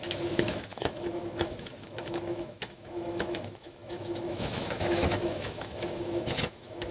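Cloth rustling and scraping right against the microphone in short irregular bursts. Under it a faint low hum pulses on and off at an even pace, a little faster than once a second.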